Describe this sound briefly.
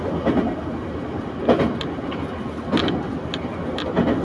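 Diesel local railcar running along the line, heard from inside the cabin: steady running noise with repeated clicks of the wheels over rail joints.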